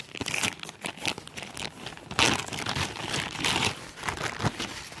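Clear plastic packaging bag crinkling as it is pulled open by hand, a dense run of irregular crackles with louder bursts about two and three and a half seconds in.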